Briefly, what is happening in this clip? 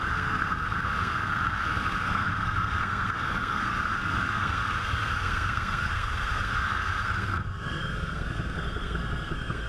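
Aircraft engine drone and rushing air at the open jump door, heard from inside the cabin of the jump plane in flight.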